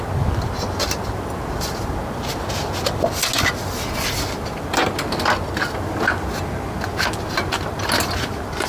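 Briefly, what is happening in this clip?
Thin aluminum flashing being handled and positioned in a sheet metal brake.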